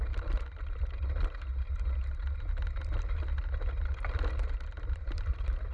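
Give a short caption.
Wind buffeting the microphone of a camera riding on a dog-drawn racing kart, over the steady rumble of the kart's wheels rolling along a muddy dirt trail. Scattered small ticks run through it, from grit and mud spatter striking the camera.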